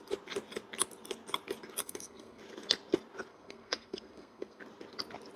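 Mouth sounds of eating soft, creamy durian flesh: biting and chewing, with a run of small, irregular wet clicks and smacks.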